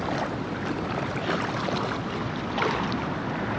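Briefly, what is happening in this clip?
Steady wind buffeting the microphone over open river water, with water lapping and sloshing around the legs of people wading.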